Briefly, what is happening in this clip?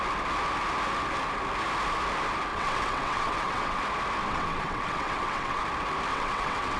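Heavy cloudburst rain on a moving car's roof and windshield, heard from inside the car as a steady, loud hiss.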